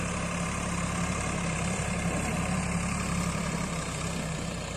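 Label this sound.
tractor engine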